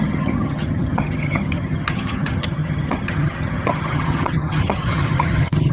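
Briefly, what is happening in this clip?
Concrete paver blocks knocking and clacking against each other as they are set by hand into sand.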